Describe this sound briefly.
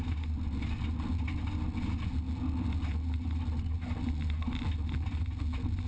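Race car's engine running hard on a dirt track, heard from inside the cabin as a steady loud low rumble. Constant clicks and knocks from the rough, loose surface run through it.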